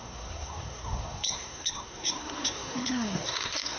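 A bird calls four times in a quick, even series of short, sharp notes. A short low falling sound follows, then a few faint splashes or knocks near the end.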